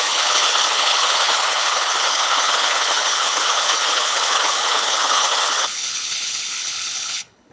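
Automatic fiber laser welder welding a steel tube to a plate, its weld and gas nozzle giving a steady loud hiss. The hiss turns thinner about five and a half seconds in and cuts off sharply near the end.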